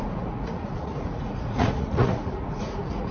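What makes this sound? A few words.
garment steamer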